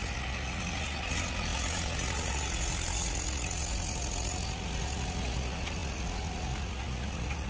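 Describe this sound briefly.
Swaraj 843 XM tractor's three-cylinder diesel engine running at a steady pitch under load, pulling a cultivator with its tines fully lowered into the soil, with no rpm dropout.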